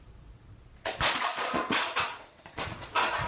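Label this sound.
air gun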